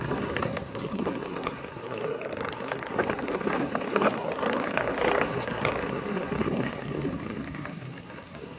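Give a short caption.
Onewheel Pint X electric board rolling along a plank boardwalk: its tyre gives a continuous rumble over the boards, with a rapid patter of clicks from the plank joints.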